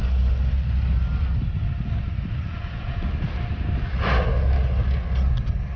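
Low, rough rumble of wind on the microphone over a distant tractor running a bale processor that is shredding hay, with a faint steady whine from about two seconds in. A short rushing burst comes a little past four seconds in.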